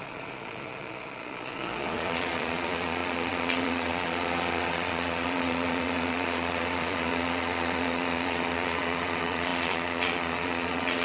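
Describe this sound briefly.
Doosan DX140AF excavator's diesel engine running steadily at a low idle.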